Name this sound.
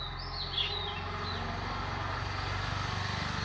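birds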